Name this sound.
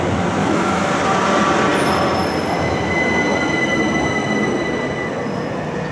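train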